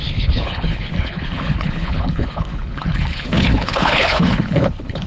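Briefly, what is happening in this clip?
Hooked bass thrashing and splashing at the surface beside a kayak while being played in, over a steady low rumble.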